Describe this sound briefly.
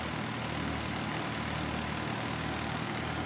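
Tractor-driven wheat thresher running steadily: a dense, unbroken machine noise with an even hum and a low rumble.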